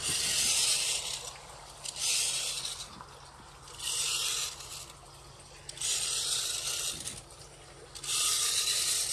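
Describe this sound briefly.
Small 8-inch hand rake scraping wet leaf muck across pavement to clear a storm drain.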